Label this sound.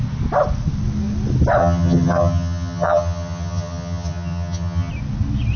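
dog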